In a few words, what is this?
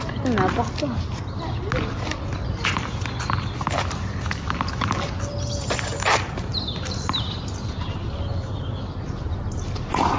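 tennis racket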